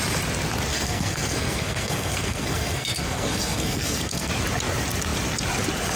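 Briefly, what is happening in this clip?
Steady hiss with scattered small sharp clicks and taps at irregular times, a couple of them louder, from snail shells and sticks being handled at a charcoal grill.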